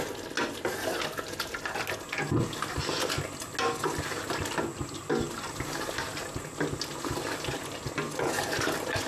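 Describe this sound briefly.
Wooden spoon stirring beef, gravy and ground spices in a stainless steel pot: soft wet scraping with a few sharp knocks of the spoon against the pot.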